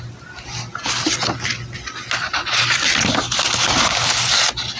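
Paper rustling and crinkling as a page of a hand-drawn picture book is turned, with a sharp click a little over two seconds in.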